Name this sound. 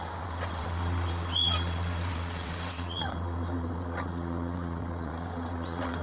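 bird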